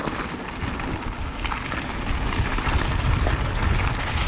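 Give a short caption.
Mountain bike riding fast down a loose-stone trail: a steady rumble of wind on the bike-mounted microphone, with tyres crunching over gravel and scattered knocks and rattles as the bike hits rocks.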